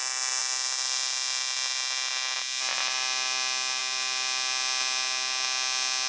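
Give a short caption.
AC TIG welding arc on aluminum from an ESAB Rebel 205ic.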